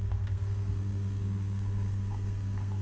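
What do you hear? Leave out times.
Steady low electrical mains hum from the recording setup.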